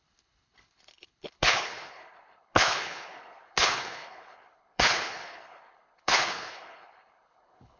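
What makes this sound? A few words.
pistol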